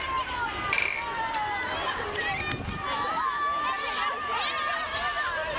via Gramsci, Parabiago (Milan), ragazzi alluscita da scuola
Ragazzi alluscita dalle scuole medie, ultimo giorno di scuola